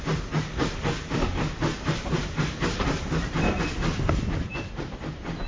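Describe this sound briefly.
Steam locomotive working under steam.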